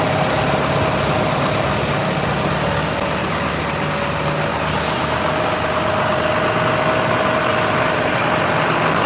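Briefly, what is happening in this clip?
Diesel farm tractors in a slow convoy drive close past, their engines running steadily.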